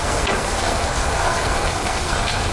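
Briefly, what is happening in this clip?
Steady rain falling, heard through an open doorway, with a few sharp knocks.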